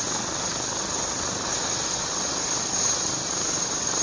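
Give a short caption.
Airbus H145 helicopter running on the pad with its rotor turning: a steady high turbine whine over the even rush of the rotor and engines.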